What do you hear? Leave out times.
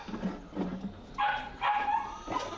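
Dogs whining and yipping in clusters of short, high-pitched cries.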